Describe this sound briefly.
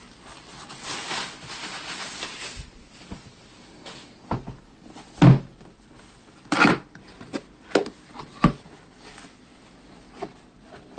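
Packaging being unwrapped by hand: tape tearing off bubble wrap, and the plastic crinkling and crackling in a long run of sharp crackles.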